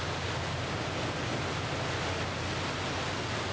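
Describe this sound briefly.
Steady rushing of wind and choppy waves on open water, an even wash of noise that holds at one level.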